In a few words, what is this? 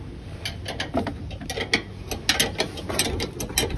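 ratchet wrench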